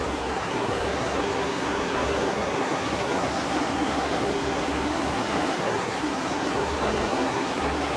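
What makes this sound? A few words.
spray gun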